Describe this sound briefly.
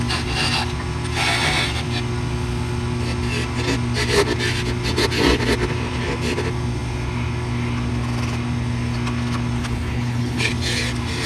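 A small wood lathe running with a steady hum while a turning chisel cuts the spinning red ash wand blank, giving rasping scrapes that come and go several times.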